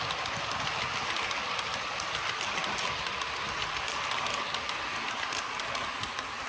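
OO gauge Accurascale Mk5 model coaches rolling past on the layout's track: a steady rushing of small wheels on the rails, with many light clicks.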